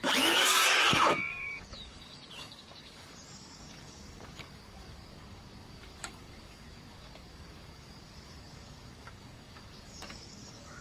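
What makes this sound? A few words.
power tool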